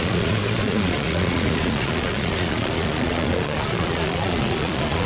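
Steady rush of water circulating and aerating in live-seafood tanks, with faint voices in the background.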